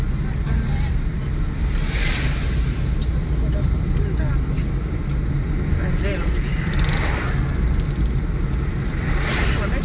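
Steady low rumble of a car driving along a paved road, heard from inside the cabin, with a couple of swells of rushing noise from passing traffic.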